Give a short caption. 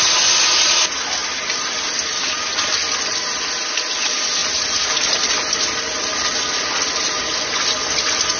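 Outdoor camp shower spraying water onto a gravel floor strewn with pine needles: a steady hiss of falling water, with a faint steady whine underneath.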